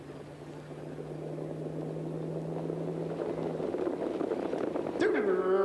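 Background noise of a harness racetrack swelling steadily louder as the field comes to the start, with a low steady hum that stops about four seconds in. Near the end the race caller's voice comes in over the public address.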